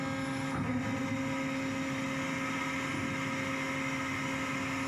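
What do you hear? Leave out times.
Ship's deck machinery running with a steady, even hum.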